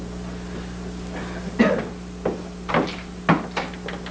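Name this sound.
knocks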